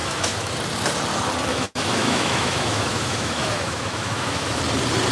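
Steady engine and road noise of a vehicle riding along a busy street. It cuts out for an instant about one and a half seconds in and grows louder near the end.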